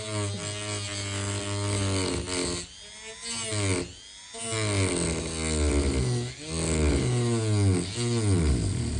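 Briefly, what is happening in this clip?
Handheld electric rotary tool with a cut-off disc cutting a slot through a carbon fibre bonnet; the motor's whine keeps sagging and recovering in pitch as the disc is pressed into the cut and eased off.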